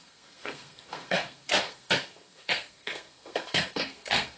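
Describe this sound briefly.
A string of about a dozen sharp knocks and thumps, irregularly spaced.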